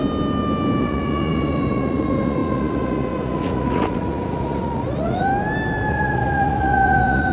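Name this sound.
siren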